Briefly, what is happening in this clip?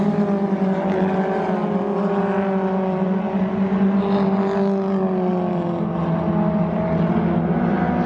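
A field of dirt-track thunder-class Mustang stock cars racing, several engines running hard at once, their pitch rising and falling as the cars work through the turns and pass.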